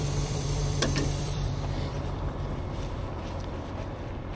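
Heavy diesel truck engine idling with a steady low hum, with a light click about a second in; the hum eases a little about two seconds in.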